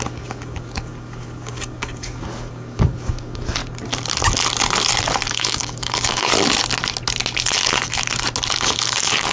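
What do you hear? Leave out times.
Light clicks of trading cards being handled.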